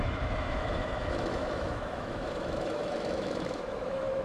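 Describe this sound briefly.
Sur Ron X electric dirt bike riding at speed. The motor's whine slowly rises and falls in pitch with speed, over a steady rush of wind on the microphone and tyre noise from the gravel shoulder.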